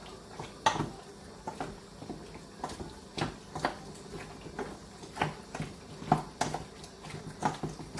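Hands mixing raw chicken pieces in egg-white batter in a stainless-steel bowl: irregular wet squelches and slaps, with pieces knocking against the metal bowl.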